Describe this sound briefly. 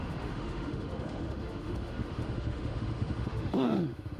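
A motorcycle goes by on the road.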